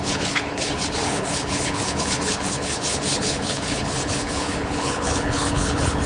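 Rapid rhythmic scraping strokes, about five a second, like hand filing or sanding, over a steady machine hum.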